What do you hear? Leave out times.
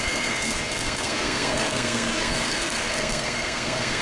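Gray Shark vacuum running steadily while picking up a scattered mess-test mix, with a steady whine and an uneven crackle of debris.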